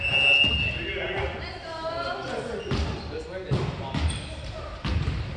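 Indistinct players' voices echoing in a large gymnasium, with several sharp thuds of a volleyball bouncing on the hardwood floor between rallies.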